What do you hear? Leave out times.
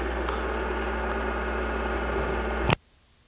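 Steady mechanical hum with a low electrical buzz underneath, slowly growing louder.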